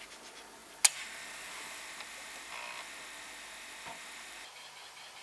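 Commodore 1541 floppy disk drive powering up: a sharp click about a second in, then a steady electric hum from the running drive that drops away near the end.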